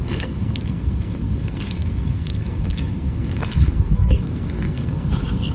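Open wood campfire under a cooking pot, crackling with scattered light pops and clicks over a steady low rumble of wind on the microphone.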